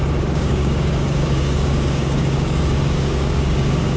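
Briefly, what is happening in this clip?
Helicopter in flight, its engine and rotors running with a loud, steady drone and a low hum.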